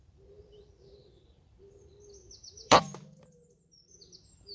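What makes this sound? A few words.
air rifle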